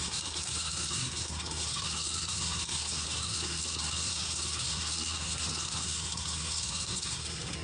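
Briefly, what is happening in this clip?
Radial engine of a Tora Tora Tora replica Japanese Zero, a converted T-6 Texan, idling steadily with the propeller turning.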